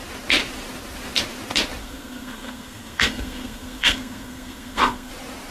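Six short, sharp clicks at irregular intervals over near silence.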